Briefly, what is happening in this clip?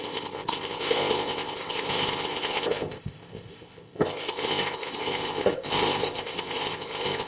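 Jack 9100BA industrial single-needle lockstitch machine sewing a curve in two runs.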